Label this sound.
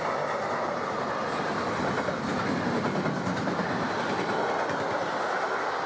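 freight train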